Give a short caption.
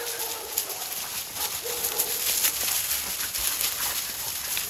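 Dogs padding and sniffing through dry eucalyptus leaf litter.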